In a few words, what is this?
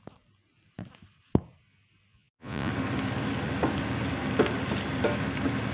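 frying pan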